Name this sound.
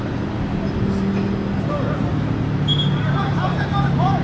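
vehicle engine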